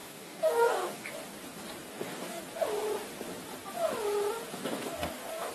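A cat meowing four times. The first three calls slide down in pitch, and the last, near the end, rises.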